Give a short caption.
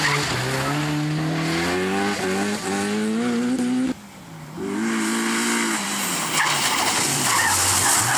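Honda Civic Type R's four-cylinder engine revving hard, its pitch climbing again and again and dropping away on lifts and gear changes, with tyres squealing and skidding through tight turns.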